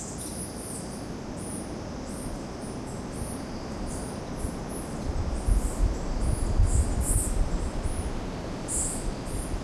Costa Rica 5 More Birds Insects
jungle, summer, ambiance, central-america, costa-rica, birds